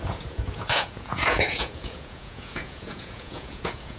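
Paper catalogue and plastic packaging being handled by hand: light rustles and taps, with the sharpest tap about a second in and a short cluster of rustling just after.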